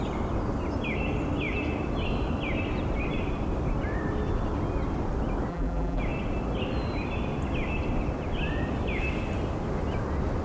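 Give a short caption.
Outdoor ambience.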